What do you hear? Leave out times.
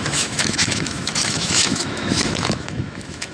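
Handling noise.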